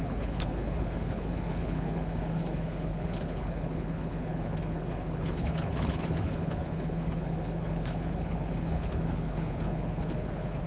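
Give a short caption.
Lorry driving at steady speed, heard from inside the cab.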